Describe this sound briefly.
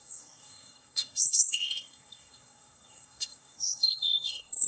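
A caged tledekan gunung, a blue-and-orange flycatcher, singing.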